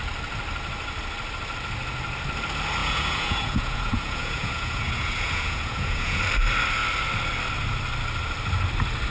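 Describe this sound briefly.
Motorcycle engine running at low speed in slow traffic, a steady rumble heard from the bike-mounted microphone with some wind on it. A few sharp knocks come through.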